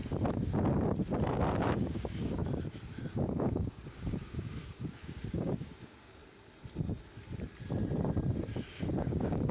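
Wind buffeting the microphone in loud, irregular gusts of low rumbling noise, easing off briefly a little past the middle.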